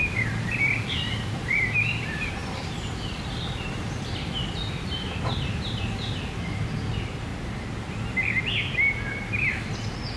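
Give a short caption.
Wild birds singing in three short bursts of quick chirping, warbling phrases.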